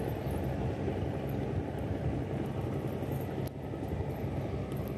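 Small boat engine running steadily at an even speed with a low, unchanging drone.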